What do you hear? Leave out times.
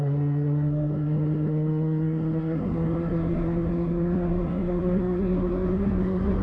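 Citroën Saxo race car's four-cylinder engine pulling under load, its pitch climbing slowly for a long stretch.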